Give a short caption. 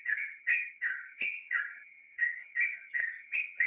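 Yellow-vented bulbul (trucukan) singing.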